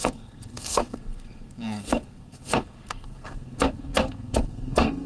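Cleaver chopping an onion on a wooden cutting board: about ten sharp knocks of the blade hitting the board, spaced out at first and coming quicker in the second half.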